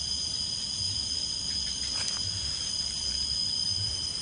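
Insects chirring steadily in several high, unbroken tones, over a low rumble.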